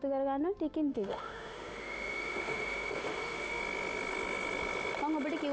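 An electric hand mixer starts about a second in and runs steadily with a high whine, its beaters whipping cream.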